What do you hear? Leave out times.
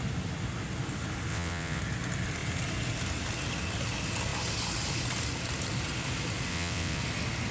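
HO-scale model train locomotives running on track power.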